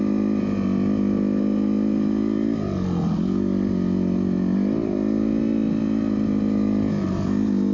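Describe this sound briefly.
Dual-sport dirt bike engine running under way, heard close from the handlebars with a steady, even note.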